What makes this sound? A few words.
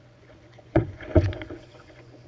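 kayak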